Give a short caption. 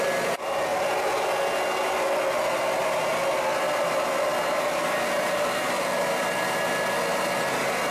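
Electric oil transfer pump running steadily with a constant motor whine, pumping heating oil from the old tank through a filter into barrels.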